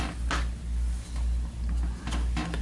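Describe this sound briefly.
A few light clicks and small handling noises from fly-tying work at the vise, over a steady low hum.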